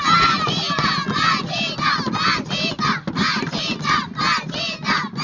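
A group of young children shouting together in high voices. After about two seconds the shouts settle into a rhythmic chant of about three syllables a second.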